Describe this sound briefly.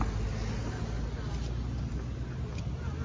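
Street noise: a steady low rumble of road traffic.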